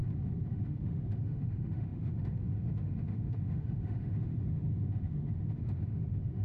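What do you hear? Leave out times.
Boeing 777-200 cabin noise during the climb after takeoff: a steady low rumble of engine and airflow, with faint steady hum tones above it and no change throughout.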